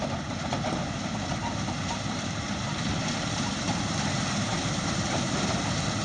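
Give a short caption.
Claas Lexion combine harvester running while it cuts wheat, a steady engine and machinery drone that grows slightly louder as the machine comes closer.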